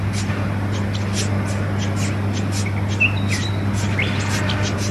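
Brown-headed honeyeater nestlings begging at the nest: a rapid series of short, thin, high-pitched calls, several a second. A few louder, lower chirps come around three to four seconds in.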